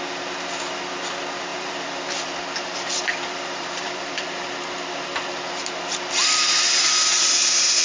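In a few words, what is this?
drill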